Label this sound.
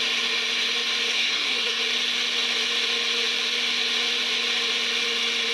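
blender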